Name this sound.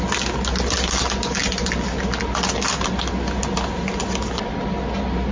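plastic wrapper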